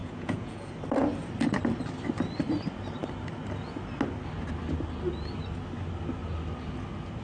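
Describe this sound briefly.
Scattered clicks and knocks from handling a washing machine's control circuit board, plugging its wire-harness connector back on and fitting the board into the panel.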